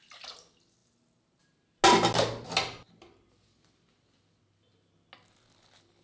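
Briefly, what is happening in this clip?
A run of kitchen utensil sounds. First come quick clicks and scrapes of a spatula on a steel kadai as moong dal is dry-roasted.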